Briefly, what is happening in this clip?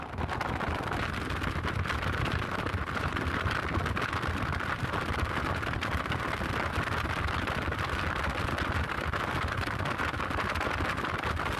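Steady road noise and wind from a car driving along, heard from inside the car.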